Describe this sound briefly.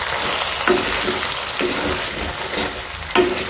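Tomato-onion masala frying in a kadhai as a wooden spatula stirs the freshly added spice powders through it. It starts quietly with a few light clicks.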